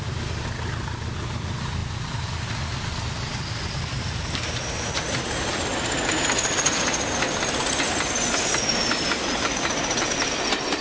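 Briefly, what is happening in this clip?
Class 20 diesel locomotives hauling a passenger train past.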